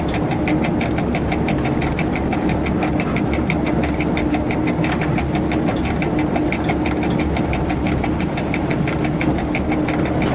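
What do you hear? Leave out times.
Diesel railcar's engine heard from the driver's cab, running steadily with a rapid, even beat.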